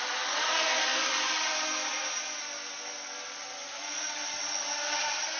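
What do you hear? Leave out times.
A home-built quadcopter's four brushless motors and propellers spinning up and buzzing loudly as it lifts off. The pitch of the buzz rises and falls with the throttle.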